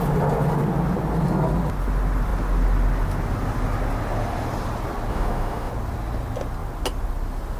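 Steady low background rumble with a noisy haze, and a single sharp click about six and a half seconds in.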